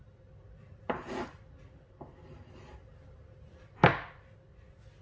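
A steel ring mould knocked down on a bamboo cutting board: a knock about a second in with a brief rustle after it, a faint tap near the middle, and a sharper, louder knock about four seconds in.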